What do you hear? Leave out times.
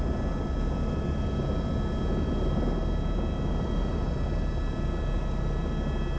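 Helicopter in flight, heard from on board: steady rotor and engine noise with several constant whining tones over it, unchanging throughout.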